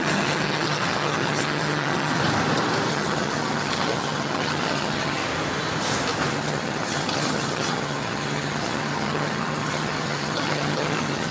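Gas wok burner's steady rush while a metal ladle stirs and scrapes through noodles in a steel wok, with sharp clinks of ladle on wok now and then.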